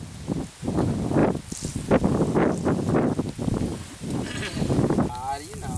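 People talking, the words not made out, with a short wavering call a little before the end.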